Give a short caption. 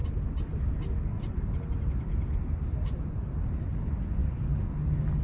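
Wind rumbling on the microphone, with small birds giving many short, high chirps throughout.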